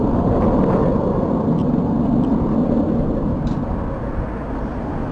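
Jet noise from the Red Arrows' BAE Hawk T1 jets and their Adour turbofan engines flying the display: a loud, steady rush that eases slightly before the end.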